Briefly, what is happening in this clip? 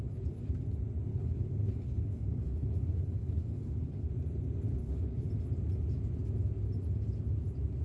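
Steady low drone of a Dash 8 Q400's turboprop engines and propellers, heard inside the passenger cabin.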